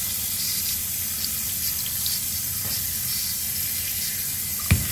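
Tap water running steadily onto sliced bamboo shoots in a stainless-steel colander in a sink, with a couple of sharp knocks near the end.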